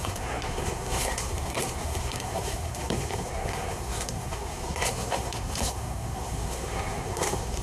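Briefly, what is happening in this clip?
Scattered light clicks, scrapes and rustles of a plastic pet carrier being handled while a small owl is taken out of it.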